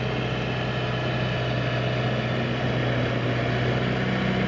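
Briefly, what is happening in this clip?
John Deere tractor's diesel engine running steadily and loud under the load of a plough working through wet, muddy ground.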